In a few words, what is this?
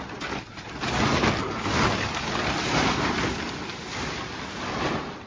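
plastic bag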